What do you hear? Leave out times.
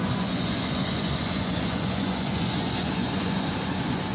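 Enclosed air compressor feeding an air receiver tank, running steadily: a constant low hum with a hiss above it.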